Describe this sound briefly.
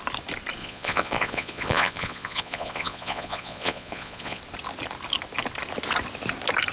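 Close-miked ASMR chewing of chewy Korean rice cakes (tteok) coated in thick tteokbokki sauce: irregular wet, sticky mouth clicks and squishes.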